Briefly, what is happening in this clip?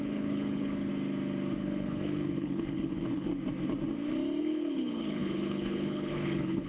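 Dodge Charger R/T's 5.7-litre Hemi V8 running through an aftermarket Daytona exhaust while the car is driven at speed. The engine pitch mostly drifts slowly down.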